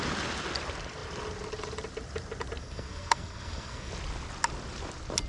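Wind rumbling on the microphone, with a short pulsing buzz between about one and three seconds in and a few sharp clicks near the end.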